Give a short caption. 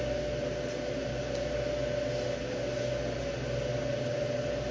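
Steady machine hum with a constant tone running throughout, with a few faint, sharp clicks and scrapes as a boning knife works along a rack of beef ribs.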